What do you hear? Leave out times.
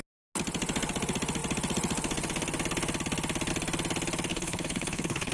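Small wooden fishing boat's engine running steadily under way, with a rapid even pulse.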